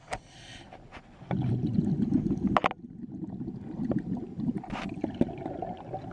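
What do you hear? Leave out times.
Scuba diver breathing through a regulator underwater.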